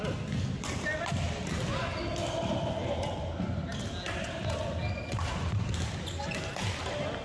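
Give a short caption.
Badminton doubles play: many sharp racket hits on the shuttlecock at irregular intervals, mixed with thuds of players' footwork on the court floor, and indistinct voices in the background.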